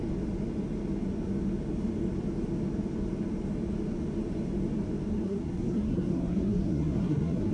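Jet airliner's engines droning steadily inside the passenger cabin, on the runway before take-off, growing slightly louder about five and a half seconds in.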